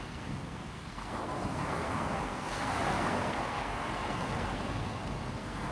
Fangshan Township, Pingtung County - Late night seaside
Late night seaside, traffic sound, Sound of the waves
Zoom H2n MS+XY
Pingtung County, Taiwan, 28 March 2018